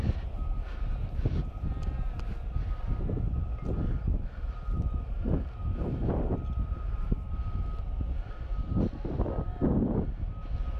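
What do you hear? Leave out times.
A heavy-equipment backup alarm beeping, a single high tone repeated steadily, over a heavy low rumble of wind and walking on a helmet-mounted camera.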